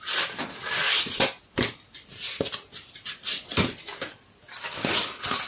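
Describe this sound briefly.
A handheld corner punch cutting the corners of kraft cardstock: a series of sharp clicks at irregular intervals, with paper rustling and scraping as the card is turned and handled between cuts.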